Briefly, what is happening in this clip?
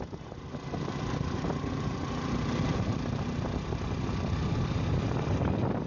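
Motorcycle engine running while riding along a paved street, with road and wind noise.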